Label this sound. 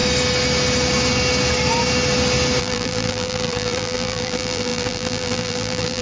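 excavator engine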